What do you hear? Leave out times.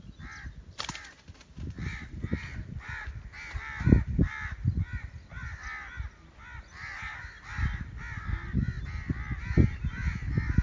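Birds in the treetops calling over and over in quick short calls, with low thumps of wind on the microphone.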